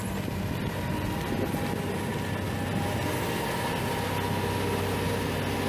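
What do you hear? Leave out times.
Komatsu WA500-6 wheel loader's six-cylinder turbo diesel engine running loud and steady, its pitch shifting as the revs change.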